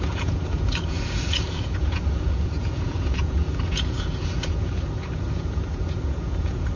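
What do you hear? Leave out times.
Close-up chewing of a mouthful of rice and beef, with scattered small clicks from eating, over a steady low car-cabin hum.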